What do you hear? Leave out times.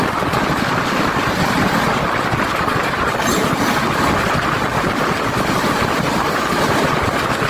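Express passenger train running steadily along the line, heard from an open carriage window: the continuous noise of the carriage and its wheels on the rails.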